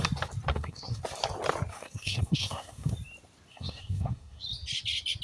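Scattered short bird chirps over quiet, irregular rustling and soft knocks of a jute sack being handled, with a brief cluster of higher rustles near the end.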